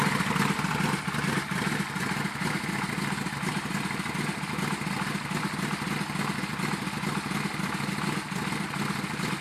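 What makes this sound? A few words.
motorcycle engine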